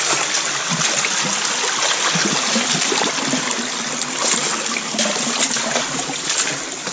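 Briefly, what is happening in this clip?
Boots splashing and squelching through shallow water and mud on a streambed track, over the steady trickle of running water, with many short clicks and splashes from the steps.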